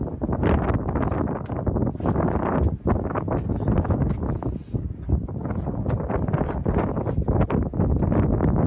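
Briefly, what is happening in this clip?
Wind blowing across the camera microphone, an uneven low rumble broken by frequent short knocks.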